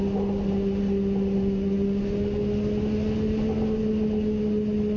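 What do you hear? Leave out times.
Forage harvester and tractor working side by side while chopping maize.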